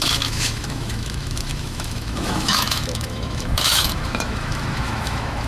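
Plastic shopping bag rustling and plastic milk bottles knocking together as they are packed, in a few short bursts, with a sharp tick about four seconds in. A steady low hum runs underneath.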